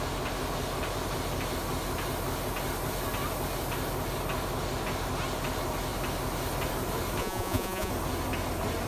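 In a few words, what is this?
steam locomotive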